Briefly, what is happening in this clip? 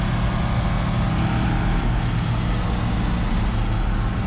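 1966 Chevrolet C10's small-block V8 running through a single straight-pipe exhaust as the truck drives.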